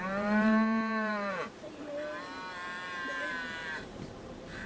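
Cattle mooing: three calls, the first and loudest about a second and a half long, a fainter second call, and a third starting near the end.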